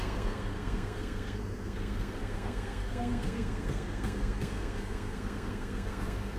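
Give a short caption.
Eatery ambience: indistinct voices talking in the background over a steady low hum.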